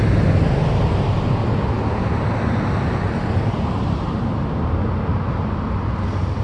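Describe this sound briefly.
Road traffic.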